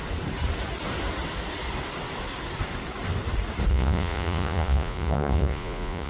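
Rough sea surf breaking against the shore in a strong wind, with wind buffeting the microphone. The rumble swells loudest about halfway through.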